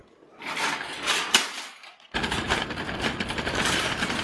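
Metal shopping trolley rattling as it is pulled from a nested row. From about halfway it gives a steady clatter as it is pushed over paving stones.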